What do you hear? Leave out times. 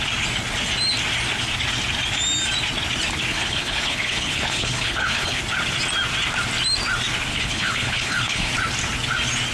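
A huge flock of birds chattering and calling all at once: a dense, unbroken wash of chirps.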